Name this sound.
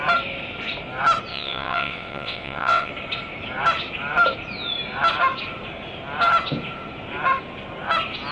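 animal call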